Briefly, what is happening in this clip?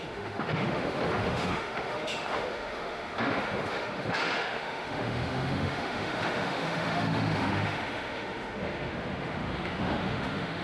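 Hyster forklift engine running under load, with a steady low rumble that rises at times as it drives. Several sharp clunks and knocks ring out.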